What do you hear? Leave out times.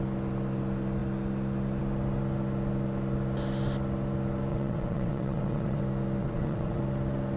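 Cirrus SR20's six-cylinder Continental IO-360 engine and propeller running steadily at full takeoff power in the initial climb, heard from inside the cabin as an even drone.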